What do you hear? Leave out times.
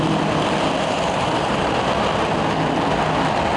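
Lionel model trains running on a layout, with a steady, even rolling noise from the metal wheels on the rails and the motors.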